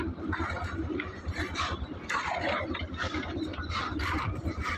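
Irregular light clicks and scrapes of manual concrete work: metal pans of concrete being handled and passed along.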